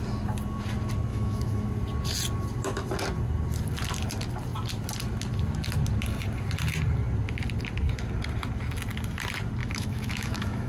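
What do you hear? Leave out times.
Plastic vacuum-seal bag around a raw pork butt crinkling and tearing as gloved hands handle it and cut it open with a knife.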